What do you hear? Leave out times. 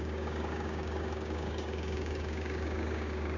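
Farm tractor's diesel engine running steadily and loud, close by.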